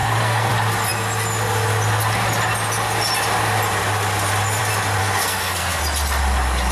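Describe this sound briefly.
Small crawler bulldozer's diesel engine running steadily under work.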